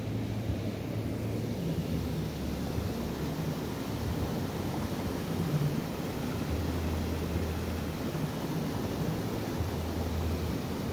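Fast-flowing stream rushing and churning over a small drop into white water: a steady, deep rushing sound.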